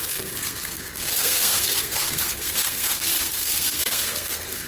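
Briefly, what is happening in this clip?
Disposable plastic gloves crinkling and rustling as hands press potting soil around a seedling in a plastic pot.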